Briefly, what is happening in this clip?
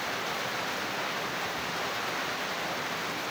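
Heavy rain pouring down, with runoff streaming off the roof edges onto waterlogged ground: a steady, even rush.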